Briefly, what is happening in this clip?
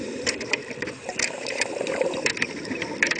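Scuba diver breathing through a regulator underwater.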